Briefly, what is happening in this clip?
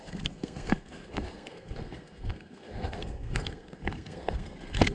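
Footsteps tramping through forest undergrowth, with brush rustling and twigs snapping.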